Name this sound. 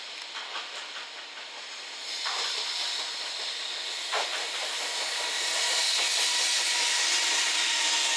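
freight train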